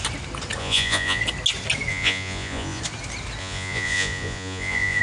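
A few short, high squeaks from a newborn macaque in the first half, with a thin, high insect trill coming and going behind them.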